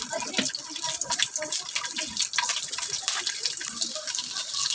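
Garlic cloves and cumin seeds sizzling faintly in hot oil in a pan, with a scatter of small irregular pops and crackles.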